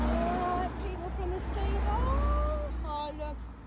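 A person's voice making long, drawn-out vocal sounds with held and gliding pitches, which fade about three and a half seconds in, over heavy low wind rumble on the microphone.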